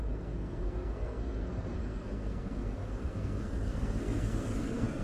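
City street traffic: cars running past close by over a steady low rumble, the noise swelling about four seconds in.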